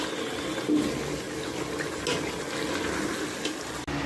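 Metal spoon in a pot of thick karahi gosht curry, clinking sharply against the metal pot a few times over a steady watery hiss.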